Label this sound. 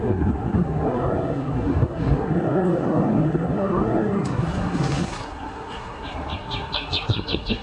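jet airliner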